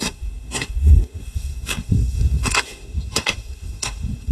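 Hand hoes chopping and scraping into dry soil: irregular sharp knocks about twice a second, over a low rumble.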